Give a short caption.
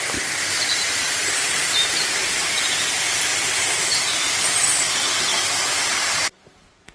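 Steady outdoor background noise in woodland.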